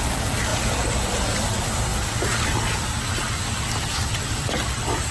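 Chana dal and fenugreek leaves sizzling steadily in a frying pan while a wooden spoon stirs them, with a few light taps of the spoon against the pan.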